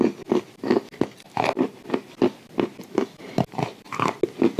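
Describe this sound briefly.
Close-miked chewing and biting of shortbread cookies spread with clay paste.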